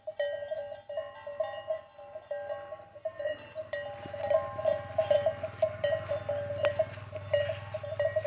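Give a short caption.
Cow's neck bell clanking over and over at an uneven pace as the animal moves, each strike ringing at the same bright pitch.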